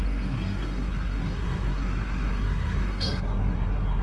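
Steady truck engine and traffic noise heard from inside an oil tanker truck's cab in slow-moving traffic. A brief high-pitched squeal about three seconds in, and the rumble changes abruptly just after.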